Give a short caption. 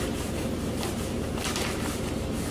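Steady low mechanical hum, with a few faint crinkling rustles of a plastic snack bag as a cat tugs at it.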